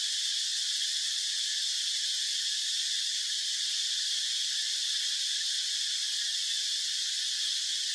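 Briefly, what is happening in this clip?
Steady chorus of forest insects: an unbroken high-pitched drone at an even level throughout.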